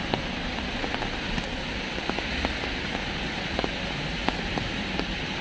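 Steady rain falling, with scattered sharp ticks of individual drops landing.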